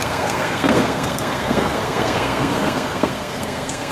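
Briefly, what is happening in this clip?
Water lapping and sloshing against a canoe.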